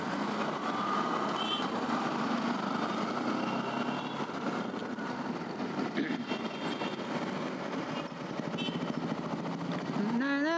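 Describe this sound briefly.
Motorcycle engine running in slow city traffic, a steady noisy rush.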